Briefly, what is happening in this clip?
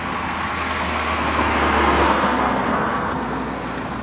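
Road traffic.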